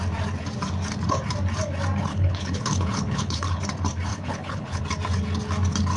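A spoon stirring and scraping thick cake batter in a stainless steel bowl: a quick, uneven run of soft scrapes against the metal, with a sharper clink about one and a half seconds in.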